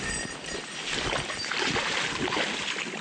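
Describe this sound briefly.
A person pushing through tall grass and stepping into a shallow stream.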